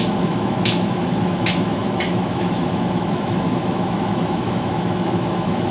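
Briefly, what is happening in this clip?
A steady low hum throughout.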